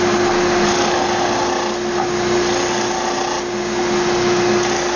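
Shop-made wooden disc sander running with a steady motor hum, while a small block of oak is pressed against the disc in repeated rasping passes of about a second each.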